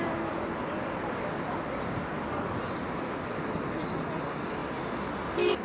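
Steady city street noise: road traffic running past, with faint voices of passers-by early on.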